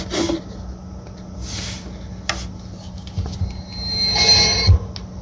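Stylus riding the lead-in groove of a vinyl record on a turntable: quiet surface noise with several soft swishing rubs over a low steady hum. The longest rub comes about three-quarters of the way through.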